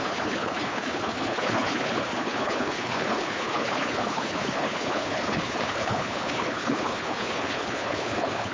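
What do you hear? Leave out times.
Fast-flowing snowmelt mountain creek rushing and splashing over rocks between snowbanks: a steady, even rush of water.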